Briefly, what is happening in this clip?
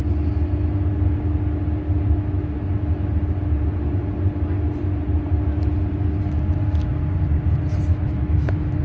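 Inside a moving electric passenger train: a steady low running rumble with a constant hum at one unchanging pitch as it travels at even speed.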